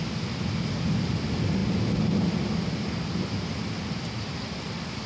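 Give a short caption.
Heavy rain falling steadily.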